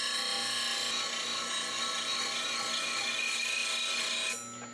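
Steel spindle gouge ground against a CBN wheel on a bench grinder: a steady, high-pitched grinding. It stops sharply about four and a half seconds in as the tool comes off the wheel, leaving the grinder motor's low hum.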